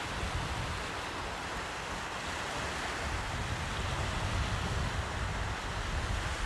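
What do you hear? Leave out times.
Wind buffeting the camcorder microphone over the steady wash of small waves breaking on a sandy beach.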